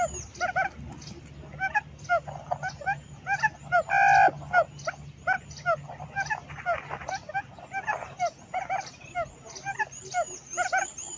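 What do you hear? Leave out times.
Quail calls played from a speaker as a trapping lure: a quick, steady run of short chirps.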